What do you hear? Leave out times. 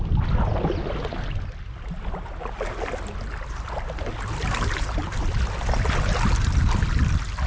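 Water lapping and splashing along the hull of an open canoe moving under a small sail, with wind rumbling on the microphone.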